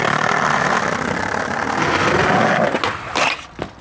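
Skateboard wheels rolling over concrete with a steady rumble that swells, then a couple of sharp clacks about three seconds in as the board hits the ground.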